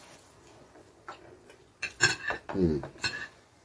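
Metal cutlery clicking and scraping against china plates during a meal, faint at first, with a few sharp clicks about halfway in. Right after them comes a short hummed "mm" from one of the eaters.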